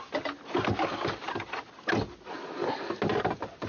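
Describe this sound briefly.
Rustling handling noise with several sharp plastic knocks and clicks as a replacement radio unit is worked into a 2002 Ford Taurus dashboard.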